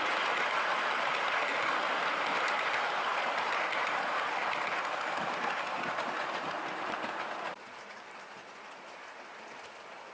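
OO gauge model Mark 1 coaches rolling along the track behind a model Class 37, a steady rolling rumble with scattered light clicks from the wheels on the rails. It eases off a little, then drops suddenly about eight seconds in to a much fainter steady background.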